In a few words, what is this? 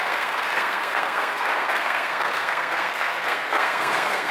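applause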